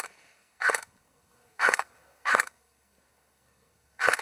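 An airsoft rifle firing five single shots at an uneven pace, each a sharp snap with a short ringing tone.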